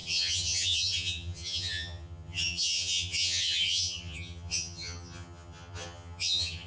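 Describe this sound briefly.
Fischer's lovebirds giving shrill chirps and squawks in quick runs with short gaps, a few calls sliding down in pitch.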